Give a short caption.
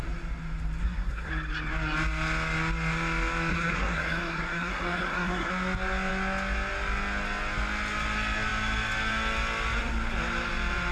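Spec Miata race car's four-cylinder engine heard from inside the cockpit, at racing revs under load.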